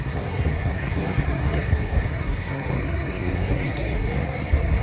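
Steady low hum under a fluctuating, buffeting low rumble, with faint distant voices.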